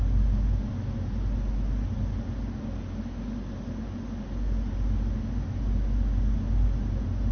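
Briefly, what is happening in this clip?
Steady low electric hum over a hiss of moving water, typical of the pumps and filtration running on a large aquarium tank.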